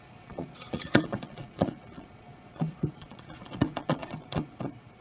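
Locking pliers (Vise-Grips) being handled and set onto a small metal coupler part: a string of light, irregular metal clicks and taps.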